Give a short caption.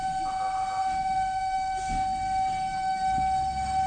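Fire truck's siren holding one steady, unbroken tone, heard from inside the cab while the truck drives. Short pulsing bursts of a higher warning tone break in several times, and the truck's engine revs up underneath as it gathers speed.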